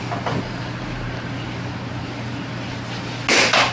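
A sharp smack about three and a half seconds in, with a second, smaller knock just after, from a plastic wiffle ball being hit or striking something. Under it is a low, steady room hum.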